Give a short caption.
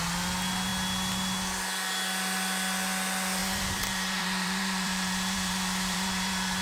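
Milwaukee M18 2648-20 cordless random orbital sander switched on and running with no load: a steady motor hum and whine.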